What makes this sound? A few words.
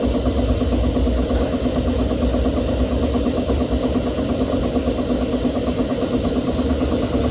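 washing machine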